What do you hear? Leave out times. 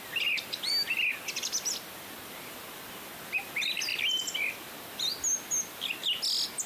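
Birds chirping and singing: many short calls and quick trills, several overlapping at times.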